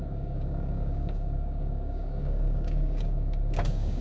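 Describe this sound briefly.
Honda car's engine running steadily, heard from inside the cabin.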